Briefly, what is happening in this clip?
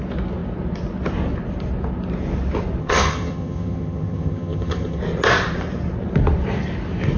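Plastic clicks and knocks from a Riddell Speedflex football helmet being handled while its chinstrap is fitted.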